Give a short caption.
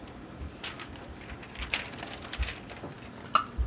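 Sheets of paper rustling and flapping as they are waved close to the microphone, in irregular bursts, with scattered low bumps.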